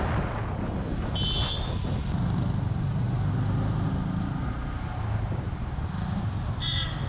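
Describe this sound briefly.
Motorcycle running through city traffic, a steady engine and road rumble heard from the moving bike. Vehicle horns toot briefly.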